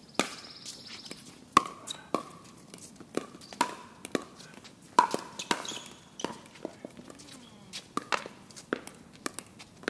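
A long pickleball rally: paddles strike the hard plastic ball again and again with sharp pops, many of them with a short ringing note. The hits come about two a second and speed up into quick exchanges midway.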